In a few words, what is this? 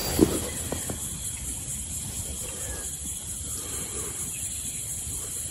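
camera handling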